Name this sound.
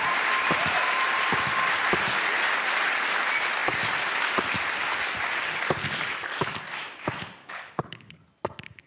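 audience applause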